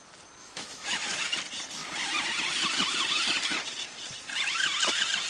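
Blackfoot radio-controlled monster truck's electric motor and gears whining as it is driven across snow, in three bursts of throttle, the middle one the longest and loudest.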